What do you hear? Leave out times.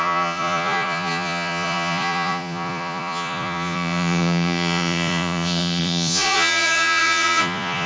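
Truck air horns sounding in long held blasts, several tones together, as show trucks drive past.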